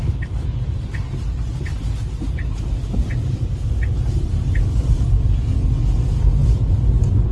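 Car interior on a wet road: a steady low rumble of tyres and road noise, with a turn signal ticking evenly, a little faster than once a second, through the first half as the car turns, then stopping. One sharp click sounds near the end.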